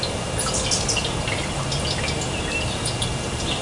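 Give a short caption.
Water trickling from the spouts of a tiered metal birdbath fountain into its bowls, a steady patter of small drips and splashes over a low rumble.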